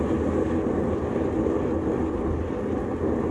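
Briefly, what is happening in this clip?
Steady rumble of a road bike rolling on asphalt: tyre and wind noise picked up by a camera mounted on the handlebars.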